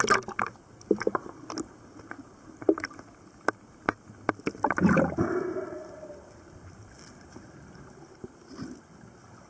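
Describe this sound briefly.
Water splashing and gurgling as freedivers go under from the surface of a cave pool.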